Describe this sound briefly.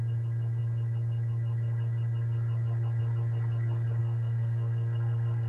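Steady low electrical hum, like mains hum in the recording chain, with a faint pulsing high tone above it.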